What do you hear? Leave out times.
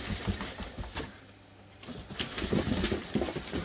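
Foam packing peanuts and cardboard rustling and scraping as hands dig into a box of loose fill and pull an inner cardboard box out.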